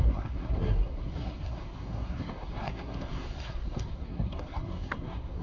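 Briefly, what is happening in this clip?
Wind buffeting the microphone at sea, with waves and water splashing and lapping against a small fishing boat in short irregular slaps.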